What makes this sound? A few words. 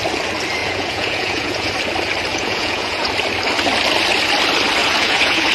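stream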